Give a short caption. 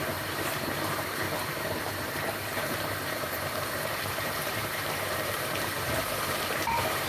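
Pots cooking on a gas hob make a steady, quiet bubbling hiss: sauce simmering and pasta water boiling.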